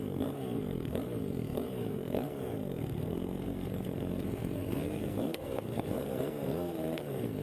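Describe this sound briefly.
Several motocross bikes running together on a start line, the nearest a Honda CRF450R's single-cylinder four-stroke engine, idling and being revved so that many overlapping engine notes rise and fall.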